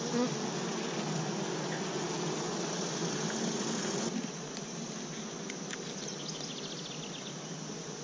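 Honeybees buzzing in a steady hum around an opened hive and its frames of comb. The sound drops a little about halfway through, and a few light clicks follow.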